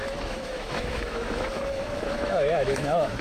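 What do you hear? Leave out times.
Electric bike drive motor whining steadily on a dirt-trail climb, its pitch wavering slightly with speed, over tyre noise on dirt and occasional sharp clicks from the bikes.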